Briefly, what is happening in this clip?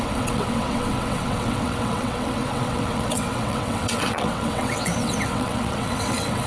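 A few sharp clicks and a brief squeak from a small wrench turning the truss rod nut at an electric guitar's headstock as the rod is loosened slightly, over a steady hum of room tone.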